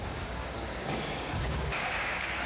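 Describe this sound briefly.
Table tennis balls clicking off tables and bats in a large hall, scattered and irregular, over a steady background of voices.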